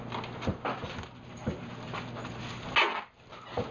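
Black duct tape being pulled off its roll with a squealing rip and wrapped around a plastic soda bottle, along with light handling knocks on the workbench. The longest, loudest rip comes about three seconds in.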